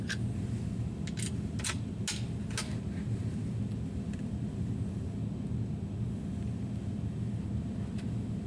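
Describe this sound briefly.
Steady low mechanical hum.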